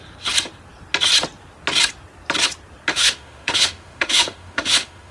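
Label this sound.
hand plane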